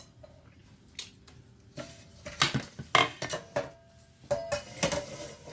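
A glass pot lid with a metal rim clattering and clinking against a pan as it is handled and set back on, a run of sharp knocks and clinks with brief ringing.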